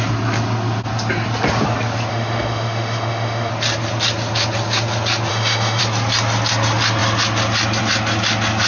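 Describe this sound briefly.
Wire whisk clicking against a stainless steel bowl as eggs and heavy cream are beaten, with a couple of louder knocks.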